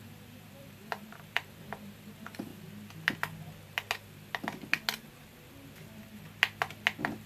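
Plastic buttons on the Eton Zoneguard weather radio's keypad being pressed: a dozen or more sharp clicks, several in quick runs around the middle and near the end. A faint steady low hum sits underneath.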